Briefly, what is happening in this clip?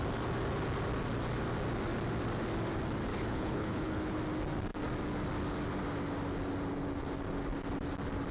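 The 865 cc parallel-twin engine of a 2010 Triumph Bonneville T100 runs steadily at road speed under a constant rush of wind on the bike-mounted microphone.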